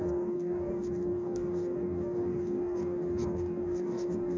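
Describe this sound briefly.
A steady droning hum with a low rumble underneath, the loudest sound throughout. Over it, light repeated scratching of a rubber grooming glove rubbing a dog's coat.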